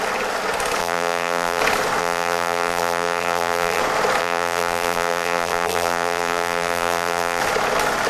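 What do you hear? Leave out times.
Film projector running: a steady mechanical whir with faint regular ticking, unchanged across the change of scene.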